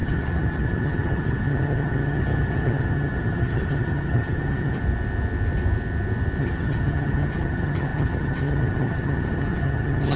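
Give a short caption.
Inside a Škoda Vagonka EJ575 electric multiple unit running at speed.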